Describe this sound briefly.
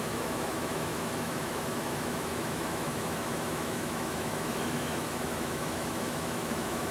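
Steady hum and hiss of running machinery, the CNC tool grinder and its coolant filtration unit.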